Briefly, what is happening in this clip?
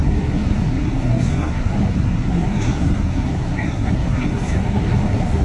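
Car engine idling, heard from inside the cabin: a steady low hum that holds level throughout.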